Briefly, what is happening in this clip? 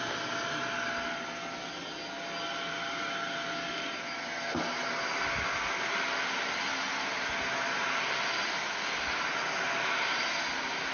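Upright vacuum cleaner running steadily on carpet.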